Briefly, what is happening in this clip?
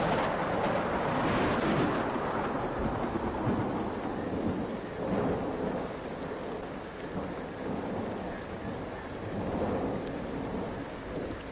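Rain falling steadily during a thunderstorm, with thunder rumbling.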